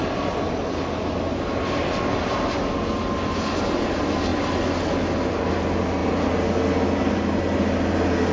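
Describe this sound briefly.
Turbofan engines of an Airbus A320neo taxiing past.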